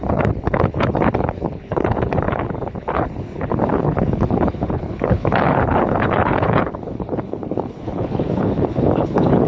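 Wind buffeting a phone's microphone: a loud, gusty rumble that rises and falls, easing briefly about seven and a half seconds in.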